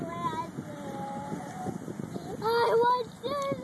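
A young child's high-pitched voice, vocalising and talking indistinctly, loudest in a burst about two and a half seconds in, over steady outdoor background noise.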